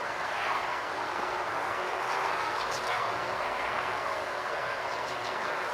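Tr5 steam locomotive approaching in the distance, heard as a steady, even rush with no distinct exhaust beats. A small bird gives two short runs of quick, high, falling notes, about two and a half seconds in and again at about five seconds.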